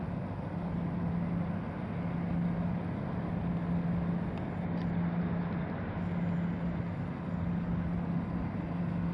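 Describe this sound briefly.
Road-traffic noise at an intersection: a steady wash of vehicles running and passing, with a constant low hum underneath.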